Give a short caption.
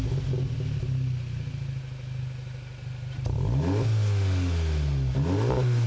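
Volkswagen Mk7 GTI's turbocharged 2.0-litre four-cylinder running through a COBB titanium cat-back exhaust.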